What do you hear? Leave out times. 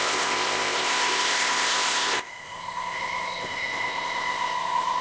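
Inside an HH-60 Pave Hawk helicopter cabin, the turbines and gearbox give a steady high-pitched whine.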